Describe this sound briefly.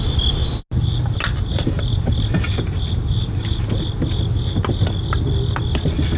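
Crickets chirping in a steady, evenly pulsing rhythm, with scattered sharp clicks and knocks from a raccoon eating at a food bowl.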